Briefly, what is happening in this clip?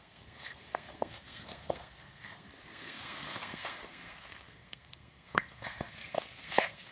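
A two-month-old French Bulldog puppy scuffling about on carpet at close range, with scattered light taps and clicks.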